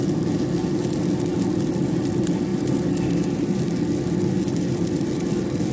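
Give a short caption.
Diedrich drum coffee roaster running with a steady low rumble from its burner, drum and fans, with scattered sharp pops from the beans.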